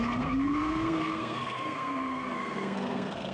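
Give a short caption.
A BMW E30 with a swapped M54B30 straight-six and a Volkswagen Golf at a drag race, engines revving and accelerating. The engine pitch climbs.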